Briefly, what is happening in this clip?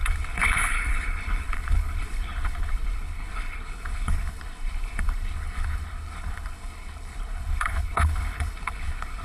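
Scattered knocks, taps and scuffs of a climber's hands and shoes on the holds and wall, picked up through a helmet-mounted GoPro's housing.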